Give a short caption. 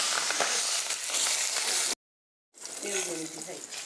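Hot oil sizzling loudly around a large rohu fish head frying in a wok.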